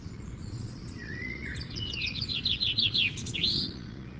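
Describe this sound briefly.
Small songbirds singing.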